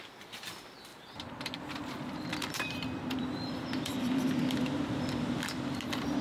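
Clicks and light knocks of a folding camp table's metal frame and rods being unfolded and handled. A steady low hum comes in about a second in and grows louder.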